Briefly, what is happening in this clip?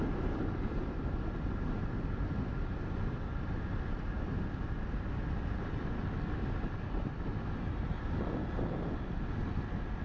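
Honda CG Titan 125 motorcycle's single-cylinder four-stroke engine running steadily at cruising speed on asphalt, mixed with wind over the microphone.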